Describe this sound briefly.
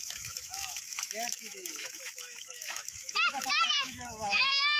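Water splashing and pouring off plastic fish crates as they are dipped in the river and lifted out full of fish, over people talking.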